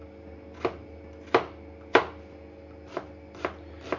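Chef's knife chopping a diced onion on a cutting board: six sharp knocks, unevenly spaced, over a steady low hum.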